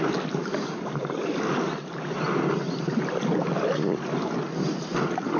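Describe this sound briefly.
Kayak paddle strokes, the blades splashing and swishing through water matted with floating weeds, with irregular surges and small knocks.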